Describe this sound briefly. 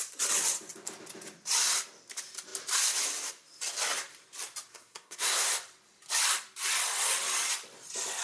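Steel notched trowel scraping and combing a bed of cement tile mortar on a concrete floor, in repeated sweeping strokes with short gaps between them.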